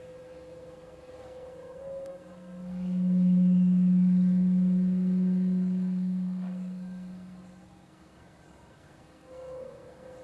avenue de lAérodrome de, Toulouse, France - vertical resonator
vertical resonator
Sub-low by chemistry of compressed air, oxygenate and propane mixture in steel tubes
Captation : zoom H4n
30 May 2021, 15:00